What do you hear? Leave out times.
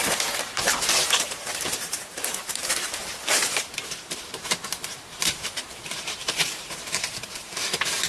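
Woven bamboo panels rustling and clicking as they are handled and fitted, with scattered sharp clicks and crackles.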